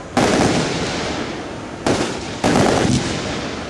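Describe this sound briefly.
Aerial firework shells bursting overhead.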